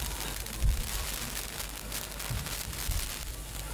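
Crackling background noise over a steady low hum, with a dull thump about a second in and a softer one midway.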